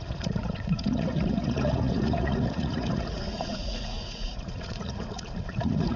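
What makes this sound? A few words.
water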